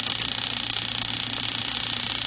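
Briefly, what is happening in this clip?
Spark igniter of a Honeywell S86 intermittent pilot ignition control sparking across the gap at the pilot burner: a steady, rapid stream of snapping sparks. No pilot flame lights and the spark keeps going, as happens when there is no gas supply.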